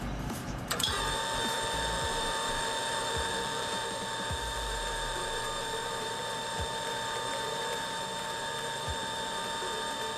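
Kawata Super Mixer 'Piccolo' high-speed mixer's motor and agitator blades switching on about half a second in, then running with a steady high whine, spinning empty in the open stainless bowl on a 10-second timed run.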